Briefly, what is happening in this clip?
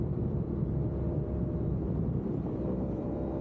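Wind buffeting the microphone.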